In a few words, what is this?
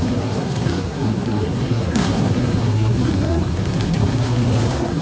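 motorcycle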